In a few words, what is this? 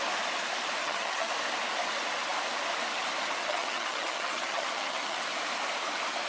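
running water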